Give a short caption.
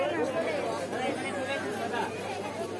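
People talking over one another, overlapping chatter from several voices.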